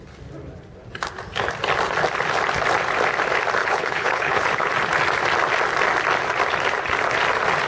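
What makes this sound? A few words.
applause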